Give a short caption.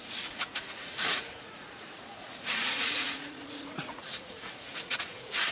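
A fingertip dragged through loose black sand, scraping out the lines of a sand drawing: a series of short scraping strokes.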